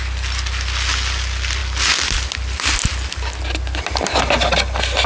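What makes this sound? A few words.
footsteps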